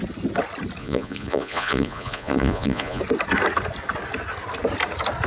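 Hull of a Cool Kayaks Conger one-person kayak scraping and ticking over reed stalks as it glides straight over them without getting stuck. The scrapes and ticks are irregular, with one louder knock a little under two and a half seconds in.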